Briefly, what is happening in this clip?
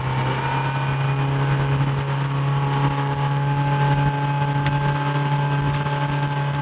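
A boat's Volvo Penta 5.7 GL V8 sterndrive engine running under way at a steady note.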